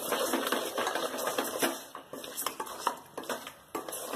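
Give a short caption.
Wooden spatula stirring raw mutton pieces with onions and tomatoes in a metal pot, with quick scrapes and clatters against the pot.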